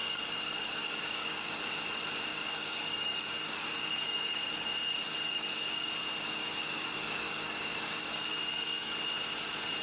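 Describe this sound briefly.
Supercharged 4.6-litre V8 of a 2001 Roush Mustang GT.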